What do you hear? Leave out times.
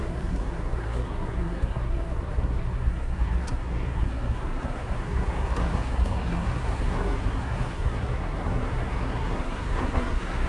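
Steady road and engine noise of a moving car, heard from inside the cabin.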